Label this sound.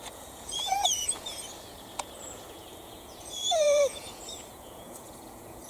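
dog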